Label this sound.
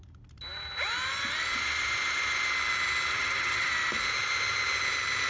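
cordless drill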